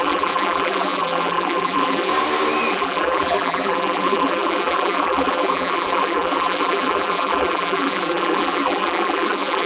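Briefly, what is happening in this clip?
Motorcycle engine running at high revs as a rider circles the vertical wooden wall of a Wall of Death drome.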